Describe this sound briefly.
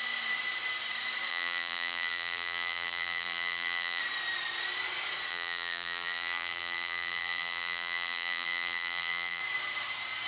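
E-flite Blade CX3 Huey, a small electric coaxial RC helicopter, in flight: its motors and rotors give a steady high-pitched whine that wavers slightly in pitch as it manoeuvres.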